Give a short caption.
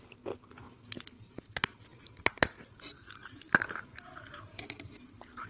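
A person biting and chewing dry, brittle clay pieces close to a clip-on microphone. Sharp, irregular crunches and snaps come in clusters, with softer chewing between them.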